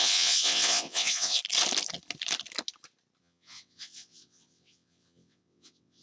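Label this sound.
card pack wrapper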